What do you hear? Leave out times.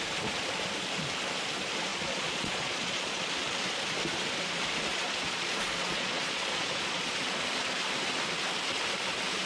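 Waterfall pouring steadily: an even rushing and splashing of falling water with no letup.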